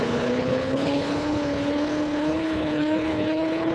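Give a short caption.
Modified pickup truck engines running hard at high revs while pulling a weight sled.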